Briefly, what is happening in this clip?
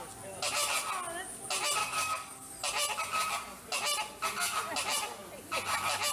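Flamingos honking over and over in goose-like calls, often several in quick succession.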